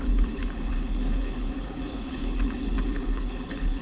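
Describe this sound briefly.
Steady low rumble of airflow and buffeting in the cockpit of a G103 Twin Astir glider on aerotow, with faint clicks now and then.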